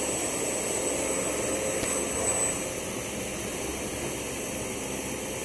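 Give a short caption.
Double mitre saw with a multi-spindle drilling unit running through a work cycle: drill spindles boring holes into a clamped wooden door-casing piece and saw blades cutting it to mitres, a steady loud machine noise with motor whines.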